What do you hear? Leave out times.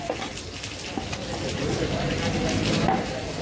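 Butcher's knife knocking against a round wooden chopping block as beef is cut into small pieces: seven sharp knocks at uneven intervals.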